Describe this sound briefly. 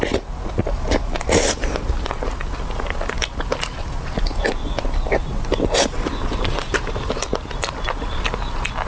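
Eating sounds from mouthfuls of whipped-cream cake taken by the spoonful: wet mouth smacks and chewing clicks, irregular and continual.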